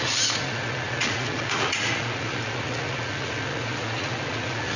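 A cordless drill with a socket whirs in one short burst about half a second in, backing a bolt out of an ultralight's lift-strut fitting. A few sharp metallic clicks of the bolt and hardware follow. A furnace hums steadily underneath.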